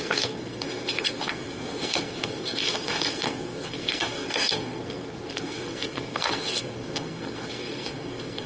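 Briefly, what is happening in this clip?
Paper and cardstock pages of a disc-bound scrapbook being handled and turned.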